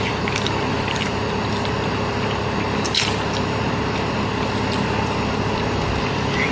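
A person bites into and chews a fried chicken wing, with one sharp crunch a little over two and a half seconds in and a few faint clicks, over a steady background hum.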